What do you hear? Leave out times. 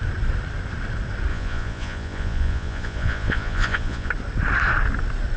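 Motorboat running steadily, a low rumble with a constant whine from the engine.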